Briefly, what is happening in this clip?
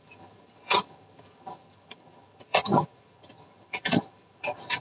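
Needle-nose pliers clicking against the sheet-metal locking clips that hold an electric range's surface burner element as they are worked loose. The clicks are short, sharp and metallic and come at irregular intervals.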